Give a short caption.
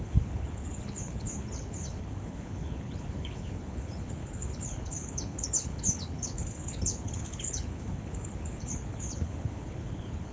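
Small birds chirping faintly.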